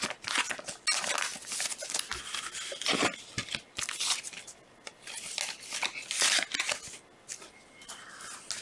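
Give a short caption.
Trading cards, plastic card sleeves and pack packaging being handled on a desk.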